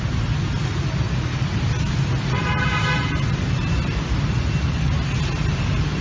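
Steady low rumble of street traffic, with a short vehicle horn toot about two and a half seconds in, lasting under a second.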